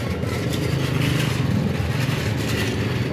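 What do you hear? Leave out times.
An engine running steadily, with shovels scraping and scooping through stone track ballast now and then.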